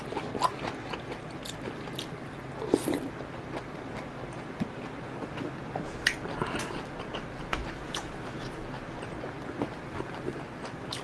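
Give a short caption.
A person chewing and biting food close to the microphone, as in a mukbang: irregular wet mouth clicks and smacks, with a few louder bites scattered through.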